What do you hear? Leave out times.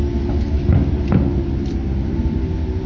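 Aerial firework shells bursting with sharp bangs, mostly in close pairs, five pairs over the stretch, over a steady low rumble.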